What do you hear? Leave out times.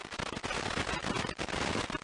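Radio static from an analog FPV video receiver.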